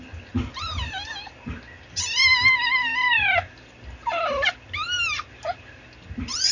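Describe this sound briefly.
Newborn kittens squealing and mewing: about six high, thin cries, each arching up and falling in pitch.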